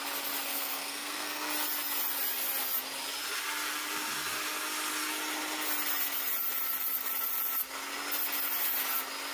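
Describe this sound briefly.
Small handheld rotary tool running steadily at high speed, its bit grinding burrs off a metal edge.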